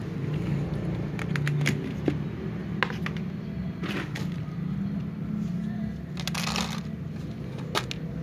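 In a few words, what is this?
cat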